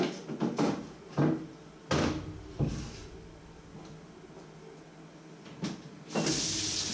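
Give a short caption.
Dishes and pots knocking and clattering at a kitchen sink.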